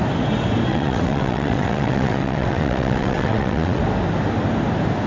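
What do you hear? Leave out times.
Steady low rumble of metro station background noise, even throughout with no single event standing out.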